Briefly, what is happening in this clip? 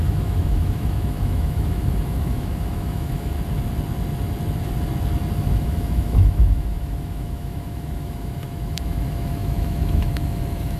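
Steady road and engine noise inside a moving Ford F-250 pickup's cab, with a faint steady whine throughout.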